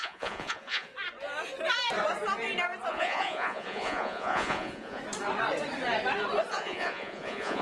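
Overlapping chatter of several voices talking at once, with no single voice standing out.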